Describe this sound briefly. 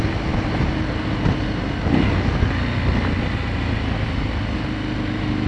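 An Aprilia Tuono motorcycle's engine under way, heard from on the bike together with wind rush.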